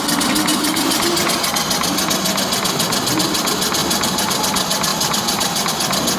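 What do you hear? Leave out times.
Model single-cylinder horizontal steam engine running at speed, with a fast, even beat of exhaust puffs over a steady hiss.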